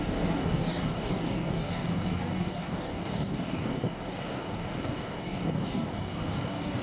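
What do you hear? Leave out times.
A train approaching and passing on the main line. A steady low hum grows louder.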